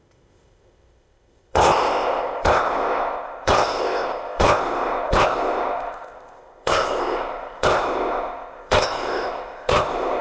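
Nine shots from a 9mm semi-automatic pistol, fired at a steady pace of about one a second with a short pause midway. Each shot rings out with a long echo that fades before the next.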